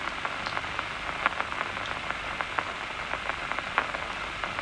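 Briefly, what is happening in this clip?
Steady hiss with scattered faint clicks and crackles.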